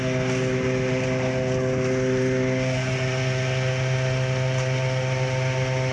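Engine of drain-cleaning equipment running steadily: a constant drone made of several hum tones, one of which drops out about halfway through.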